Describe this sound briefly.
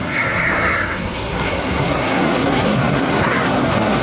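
Sea surf washing in slow swells, with gulls giving short calls over it, now singly and now in quick runs of three or four.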